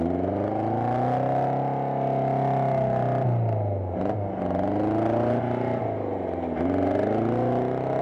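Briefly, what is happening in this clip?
An off-road vehicle's engine being revved hard over and over.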